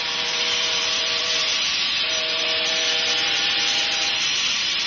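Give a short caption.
Milling cutter cutting metal in a milling machine.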